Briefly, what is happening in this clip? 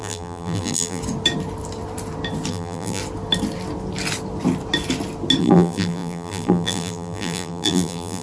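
Long wooden chopsticks tossing dressed salad in a glass bowl, with scattered knocks and clinks against the glass.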